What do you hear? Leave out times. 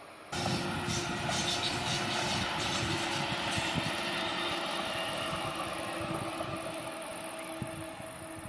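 Electric passenger trains running past on the rails.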